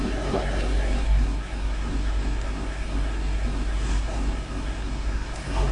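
Steady electrical mains hum: a low, unchanging buzz with a stack of evenly spaced overtones.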